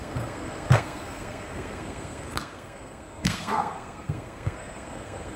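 A football being kicked and bouncing back and forth in a foot tennis rally: a series of separate dull thumps, about seven of them, the loudest at the very start and about half a second in.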